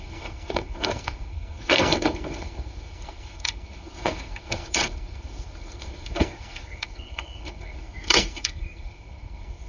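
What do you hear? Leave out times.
Hand staple gun firing staples through chicken wire into pallet wood.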